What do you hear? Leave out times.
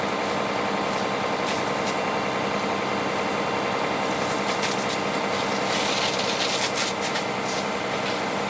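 A heavy vehicle's engine running steadily, with scattered clicks and knocks over it.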